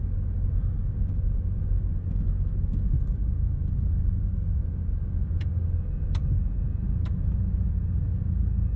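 Steady low engine and road rumble heard from inside a moving emergency vehicle's cab, with a few faint clicks and a short louder knock near the end.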